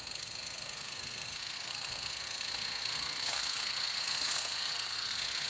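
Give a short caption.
A steady, high-pitched chorus of cicadas.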